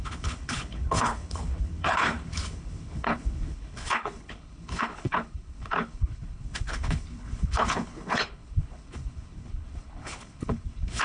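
Kitchen knife cutting raw sweet potatoes on a wooden cutting board: irregular knocks of the blade striking the board, some in quick pairs.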